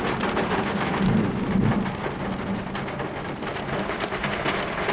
North Coogee WA, Australia - Electrical Storm Just Off The Coast
There was a series of electrical storms just off the coast tonight, looming over garden island, and south to Kwinana. I jumped in the car and headed down to the water to catch some better views of the storm, and I waited for it to get close enough to hear. The rain on the roof is the very edge of the storm and the ocean was just flashing from about 5 strikes a minute, 180 degrees around me. Recorded from inside my car, with the window down. The wind noise is the sound of the wind whipping through the door frame. I was getting pretty wet with the window down, but it provided the best sound. Thanks to Zak for the company while recording this, Recorded on a Zoom H2N, Zoom windshield, with ATH-M40x headphones.
12 November 2017